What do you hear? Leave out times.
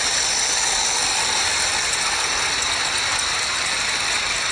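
Vintage Märklin model trains running on metal M-track: a steady rushing rattle of wheels on the track.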